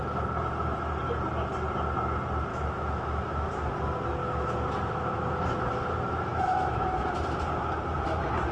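Running noise inside an articulated electric tram under way: a steady rumble of wheels on rail with a constant whine, and a few light clicks.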